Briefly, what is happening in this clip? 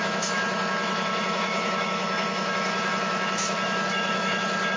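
Diesel-electric freight locomotives idling while stopped: a steady low engine rumble with a constant whine over it, and a few sharp clicks.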